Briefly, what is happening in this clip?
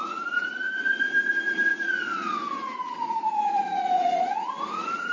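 Emergency-vehicle siren wailing, each cycle rising quickly, holding.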